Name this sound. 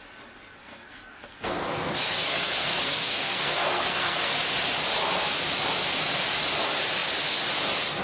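spray gun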